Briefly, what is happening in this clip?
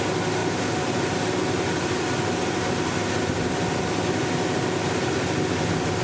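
A river tour boat's engine running steadily under way, a constant drone with a rushing hiss over it.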